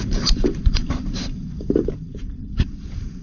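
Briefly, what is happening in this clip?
A few knocks of handling.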